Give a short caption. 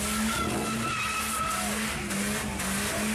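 Polaris Slingshot doing donuts: the rear tyre skids and squeals over an engine held at steady high revs.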